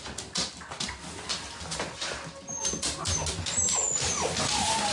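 Gerberian shepsky puppies whimpering, with a few short high squeaky whines midway, over scuffing and crinkling as they nose and push against a nylon play tunnel on a wood floor.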